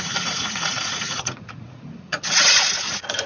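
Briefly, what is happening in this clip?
Cordless power driver running in several short bursts, tightening the clamp bolts that hold the aluminium crankcase half to the mill table.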